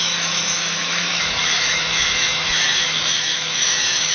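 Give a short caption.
Electric angle grinder grinding the steel of a double-bit axe head to reshape it: a steady motor whine under loud grinding hiss.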